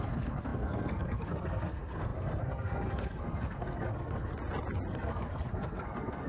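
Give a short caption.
Wind buffeting the microphone and water rushing past the hull of a boat running fast, a loud steady rush with no engine note standing out.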